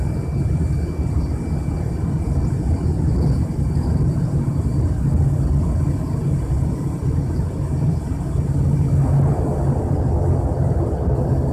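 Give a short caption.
ATR 72-500 turboprop engine and propeller running at low power while the aircraft moves on the ground, heard inside the cabin beside the propeller.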